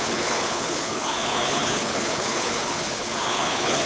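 Concept2 rowing machine's air-resistance flywheel spinning with a steady rush that swells briefly on each drive stroke, twice here, about one stroke every two seconds at a rate of 29 strokes a minute.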